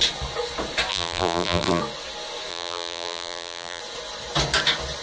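A cat's claws and paws skittering on the hard surface of an empty bathtub as it spins about: bursts of quick clicks and taps, with one louder knock just before two seconds in and another cluster near the end.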